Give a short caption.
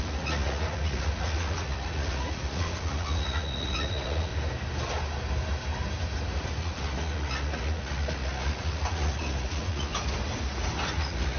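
Freight train cars of a CSX grain train rolling past with a steady heavy rumble and scattered wheel clicks over the rails.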